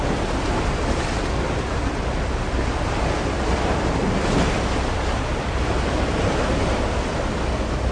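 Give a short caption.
Steady wind noise buffeting the microphone, with a low rumble, over the wash of sea water.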